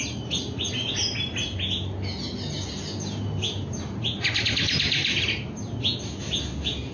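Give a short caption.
Songbird 'tembakan' calls: harsh, machine-gun-like trills of very fast repeated high notes in long bursts, with quieter gaps between.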